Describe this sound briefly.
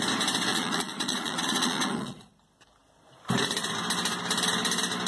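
Small two-stroke petrol engine of a 1/5-scale RC baja buggy being pull-started.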